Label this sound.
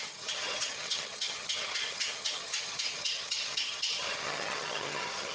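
torch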